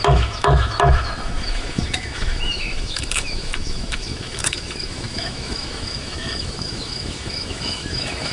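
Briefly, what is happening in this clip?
A wooden mallet driving a wooden leg into a half-log tabletop.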